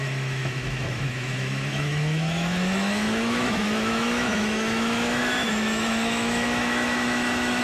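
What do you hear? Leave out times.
Porsche 919 Hybrid's turbocharged 2.0-litre V4 heard onboard at racing speed.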